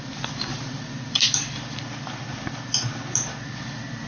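A few faint, short computer-mouse clicks against near silence: a quick pair about a second in, then single clicks about a second apart.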